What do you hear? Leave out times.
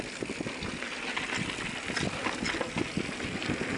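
Mountain bike riding down a dirt forest trail: tyres rolling over soil and roots, with the bike rattling and clicking continually over the bumps.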